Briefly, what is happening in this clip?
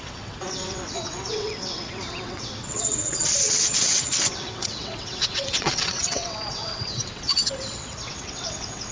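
Small metal parts of a rusty derringer being handled and taken apart by hand.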